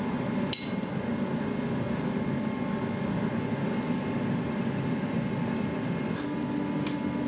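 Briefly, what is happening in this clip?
Hammer blows on hot pattern-welded steel against an anvil.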